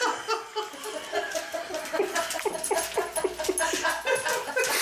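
A woman laughing in a long, steady run of short falling 'ha' sounds, about three a second.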